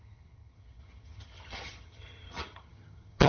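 Soft handling rustles, then a single sharp thump on a wooden counter near the end.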